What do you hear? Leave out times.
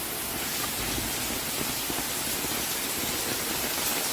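Heavy rain falling steadily on roofs and a wet concrete alley, with water dripping off the roof edges.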